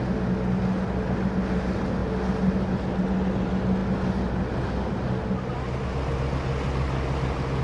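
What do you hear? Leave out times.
Fishing boat's motor running steadily under way, with water rushing in the wake and wind buffeting the microphone.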